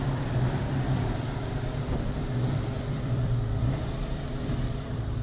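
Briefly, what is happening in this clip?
Infiniti G35's V6 engine running at idle, its pitch wavering slowly up and down.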